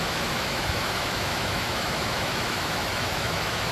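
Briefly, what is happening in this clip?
Steady rushing of a waterfall and the creek running through the tunnel.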